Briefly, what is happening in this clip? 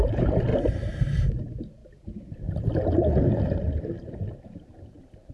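Underwater.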